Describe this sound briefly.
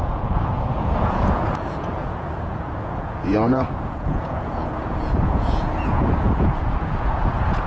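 Wind rumbling steadily on the microphone over open water.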